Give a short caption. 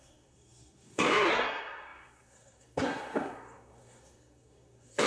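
Repeated drop snatches with a loaded barbell.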